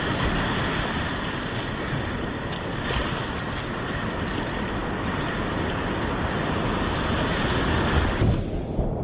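Whitewater rapids rushing steadily, with wind buffeting the microphone. Near the end the hiss cuts out suddenly and the sound turns muffled.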